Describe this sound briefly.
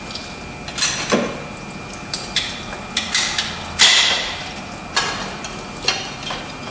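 Irregular metal knocks and clanks as a coolant tube is rocked back and forth and pried out of the water pump.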